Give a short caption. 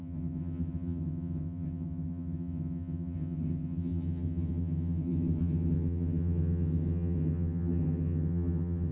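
Airliner cabin noise during the landing rollout.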